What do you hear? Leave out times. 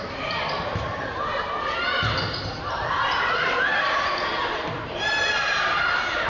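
Volleyball being played in a reverberant gym: ball hits and bounces on the court among many overlapping voices of players and spectators.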